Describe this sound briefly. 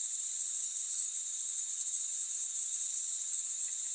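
Steady, high-pitched chorus of insects droning without a break, with scattered short, faint calls over it.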